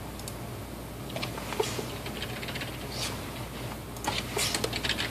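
Computer keyboard keys clicking in two short runs of typing, the second denser than the first, over a faint steady low hum.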